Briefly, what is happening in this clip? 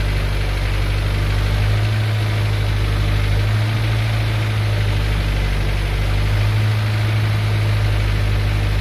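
Small river ferry's engine running steadily with a low drone, heard from aboard the boat.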